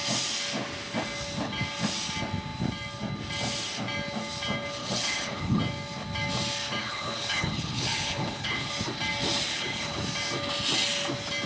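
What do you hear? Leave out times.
Narrow-gauge steam locomotive.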